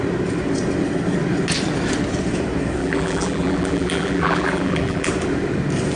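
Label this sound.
faucet sprayer parts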